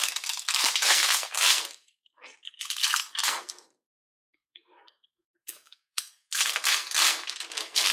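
Slime kit's packaging being torn open and crinkled: three bouts of crackling rustle, the last starting after a quiet pause about two-thirds of the way in.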